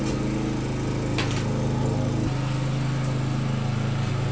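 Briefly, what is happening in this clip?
Lawn mower engine running steadily.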